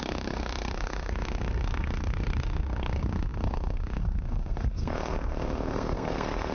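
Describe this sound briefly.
Stage-one Predator single-cylinder four-stroke go-kart engine being driven hard, its pitch rising and falling several times as the kart accelerates and eases off.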